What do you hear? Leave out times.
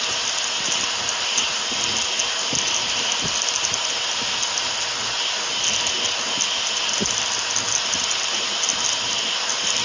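Ender 5 Pro 3D printer rebuilt as a ZeroG Mercury 1.1, printing fast: a steady hiss of CPAP part-cooling air over the whine and buzz of its stepper motors, with small irregular ticks as the toolhead changes direction.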